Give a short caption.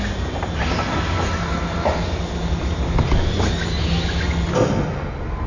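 Electric STILL reach truck's hydraulics humming steadily as its forks slide into a pallet in the rack.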